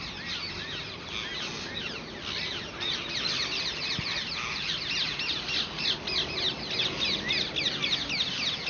Garden of Remembrance, London Borough of Lewisham, London, UK - Ring-necked Paraket roost very close
This is slightly later at the thousand strong parakeet roost when it is beginning to quieten as night falls. It's easier to hear individual birds some of which are only a few meters away.